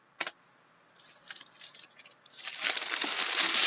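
Trading cards and pack wrappers being handled, with a single click just under half a second in, then scattered rustles that become a loud, dense crinkling and rustling in the last second and a half.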